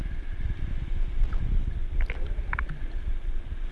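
Low, steady underwater rumble of water moving around the camera, with a faint steady hum under it and a few brief high squeaks in the middle.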